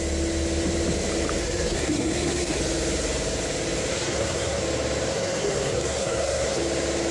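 A motor running steadily with an even, pitched hum that does not change speed.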